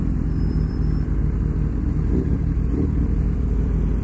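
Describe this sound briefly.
Suzuki GSX-R sport bike's inline-four engine heard from the rider's position at low revs.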